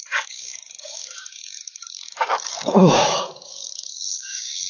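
A heavy spinning fishing reel clicking and rattling under load while a large hooked tuna pulls line, over a steady high hiss. A short shout breaks in about three seconds in.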